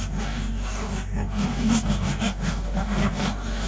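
Hand scrapers rasping in short, irregular strokes as old silicone gasket is scraped off the rim of a sailboat's built-in water tank opening, over a steady low hum.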